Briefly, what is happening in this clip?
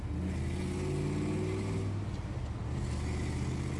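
The 1981 Dodge Ram D-150's 360 V8 pulling under acceleration, heard from inside the cab.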